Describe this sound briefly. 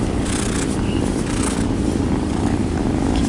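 Kittens purring steadily while being petted, a continuous low purr with soft rustling of fur under the stroking hand.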